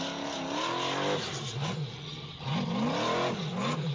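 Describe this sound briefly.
Formula offroad buggy's race engine revving hard over and over as it climbs a steep dirt hill, its pitch sweeping up and dropping back many times in quick succession. A noisy rush from the tyres spinning in the dirt surges with the revs.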